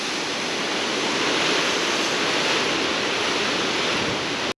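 Steady rush of surf breaking on the rocks below mixed with wind on the microphone, cutting off abruptly near the end.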